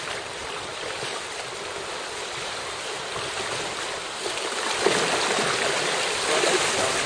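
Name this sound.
river rapids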